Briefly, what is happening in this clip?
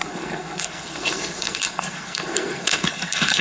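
Spinning reel and rod being handled: a few sharp clicks of the reel.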